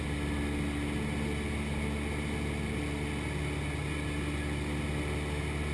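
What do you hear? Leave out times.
Cessna 172 light aircraft's piston engine and propeller droning steadily, heard from inside the cabin.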